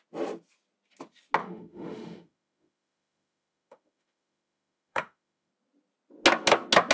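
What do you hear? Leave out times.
Small magnetic balls clicking and clattering as hands snap and press rows and slabs of them together: quick sharp clicks and short rattling bursts.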